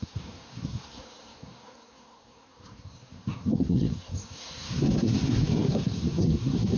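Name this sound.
wind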